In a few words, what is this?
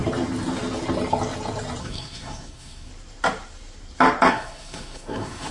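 pouring liquid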